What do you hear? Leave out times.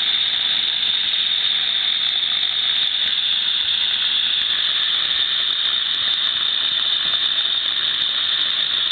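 Oxy-fuel cutting torch on a track-mounted automatic cutting machine, giving a steady high hiss as it cuts through steel plate.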